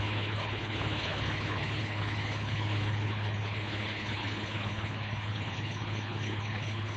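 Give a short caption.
A fire truck's engine running steadily while it pumps water to the hose: a loud, constant low drone under a continuous rushing hiss.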